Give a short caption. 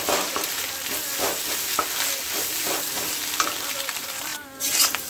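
Egg podimas sizzling in a frying pan while a flat metal spatula scrapes and stirs it against the pan in quick irregular strokes.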